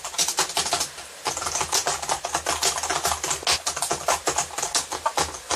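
Typing on a Jelly Comb full-size wireless keyboard with round keycaps: a quick, irregular run of soft key clicks, quiet for a keyboard.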